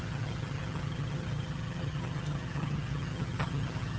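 A vehicle engine idling steadily with an even low hum, with a couple of brief sharp clicks over it.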